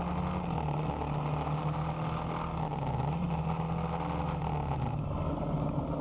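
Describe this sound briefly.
Motorcycle engine running under way, its pitch rising and falling as the throttle opens and closes.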